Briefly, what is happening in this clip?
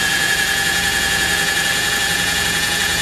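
Power drill boring slowly into an aluminum Chrysler TorqueFlite 727/904 transmission valve body through a guide plate, the motor running at a steady pitch, for a shift-kit modification.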